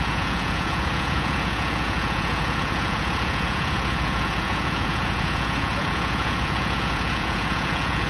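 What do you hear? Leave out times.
A parked fire truck's diesel engine idling steadily, a constant even rumble with faint steady tones above it.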